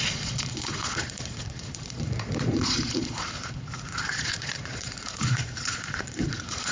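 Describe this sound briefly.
Blue foam-bead slime being pulled out of a plastic container and worked by hand, with a dense, irregular crackling and crunching from the beads.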